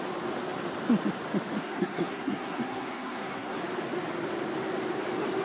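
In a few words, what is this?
RC jet ski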